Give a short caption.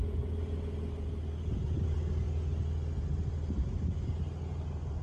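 2021 Porsche 911 Turbo S's twin-turbo flat-six idling steadily with a low hum.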